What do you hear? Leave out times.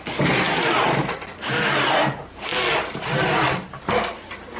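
Cordless drills boring into the wooden table frame in several runs.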